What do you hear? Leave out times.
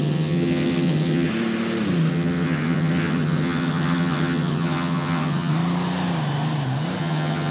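Light limited super stock pulling tractor's diesel engine at full power under load while pulling the sled.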